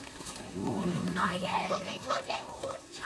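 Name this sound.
voices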